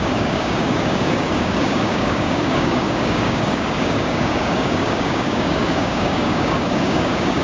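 Whitewater of the Russian River Falls rushing, loud and steady, cut off suddenly near the end.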